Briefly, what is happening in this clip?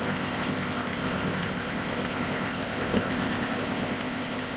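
Land Rover Defender's engine labouring under load as it crawls up a rocky step, the note rising and falling with throttle.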